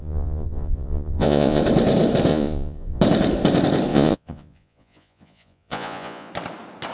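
Low wind rumble, then long sustained bursts of rapid automatic gunfire for about three seconds that cut off abruptly; after a short gap, another burst of fire that trails away.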